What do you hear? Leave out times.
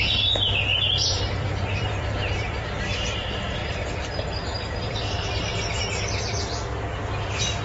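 Small songbirds chirping in the trees.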